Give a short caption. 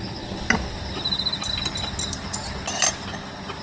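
Insects chirping outside in repeated pulsed trills, with occasional sharp clinks and taps from chopsticks and a glass of iced drink.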